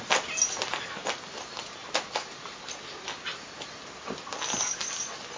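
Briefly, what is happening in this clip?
A young dog play-fighting with a cat: scuffling, with short dog vocal sounds scattered through.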